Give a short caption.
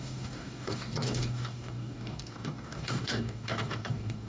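Hobby sprue cutters snipping parts off a plastic model-kit sprue.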